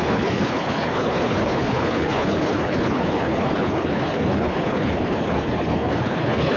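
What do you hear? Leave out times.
Small surf waves breaking and washing up a sandy beach: a steady rush of water.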